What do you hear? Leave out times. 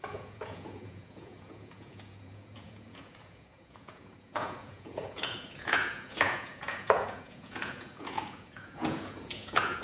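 Close-up eating sounds.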